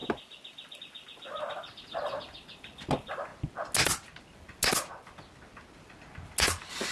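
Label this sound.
nail gun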